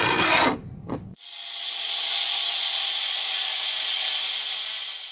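Hands rubbing and handling a rusty wooden knife handle, a short scraping burst about a second long. It is followed by a steady hiss, with faint steady tones in it, that lasts about four seconds.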